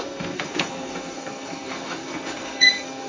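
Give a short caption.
Treadmill motor whining steadily, its pitch stepping up as the belt speeds up, while the console beeps a dozen times in short single beeps.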